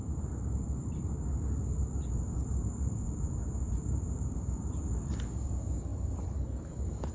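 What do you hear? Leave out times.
A steady, high-pitched insect trill, most likely crickets, over a constant low rumble.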